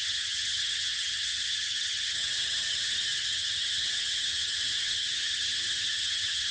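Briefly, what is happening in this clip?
Steady high-pitched chorus of insects, several constant pitches held without a break.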